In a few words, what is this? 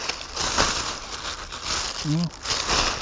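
plastic bag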